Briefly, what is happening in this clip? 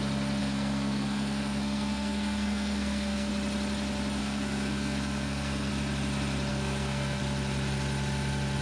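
Grimme Maxtron self-propelled sugar beet harvester at work, its diesel engine running steadily.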